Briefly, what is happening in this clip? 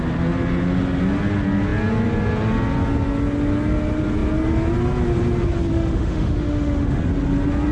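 Ski-Doo MXZ Blizzard two-stroke snowmobile accelerating hard from a stop to trail speed.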